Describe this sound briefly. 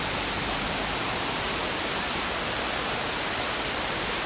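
Steady rush of water from the Chegem waterfalls pouring down the cliff into the fast river below.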